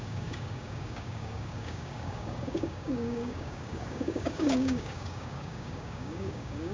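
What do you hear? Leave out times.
Domestic pigeons cooing.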